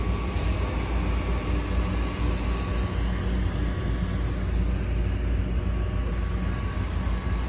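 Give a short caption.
Floatplane's propeller engine droning steadily as it takes off across the water, over a low rumble.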